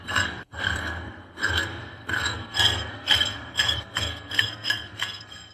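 Cast-iron worm of an antique hand meat grinder turned inside its cast-iron barrel, scraping and clinking metal on metal with a ringing tone, about two to three strokes a second. It stops, and a brief scrape follows near the end.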